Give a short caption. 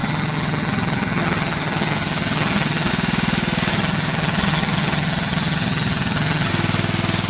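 Riding lawn mower's small engine running steadily as the mower drives across deep wood-chip mulch.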